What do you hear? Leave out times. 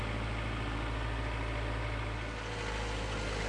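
John Deere 4044R compact tractor's diesel engine running under load as it drags a box blade over snow and gravel, its pitch drifting up and down with throttle and speed.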